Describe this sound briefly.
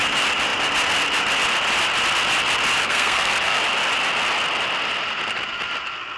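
Off-road motorcycle engine running steadily at speed, heard from the bike under heavy wind noise on the onboard microphone.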